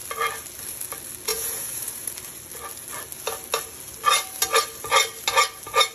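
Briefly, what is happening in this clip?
Eggs sizzling in a hot skillet while a wire whisk stirs and scrambles them, the whisk tapping and scraping on the pan at irregular intervals.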